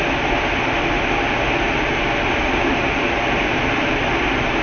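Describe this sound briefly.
Cremation furnace running, its burners and fans making a steady, even rushing noise that does not change, about five minutes into burning a coffin.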